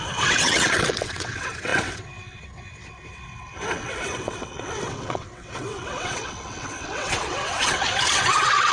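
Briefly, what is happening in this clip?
Radio-controlled Axial Wraith rock racer driving through a shallow muddy creek: its motor runs in uneven surges while its tyres churn and splash through water and mud.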